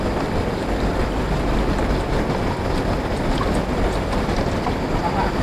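Steady low rushing noise of river water and wind on the microphone, with a few faint clicks about three and a half and four and a half seconds in.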